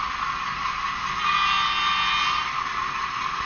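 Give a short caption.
HO-scale 48 class diesel model locomotive running forward under DCC sound control: a steady mechanical running sound from the model and its small onboard sound speaker.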